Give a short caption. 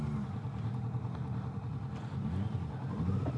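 Motorcycle engine running on the move, its pitch rising and falling as the rider changes speed.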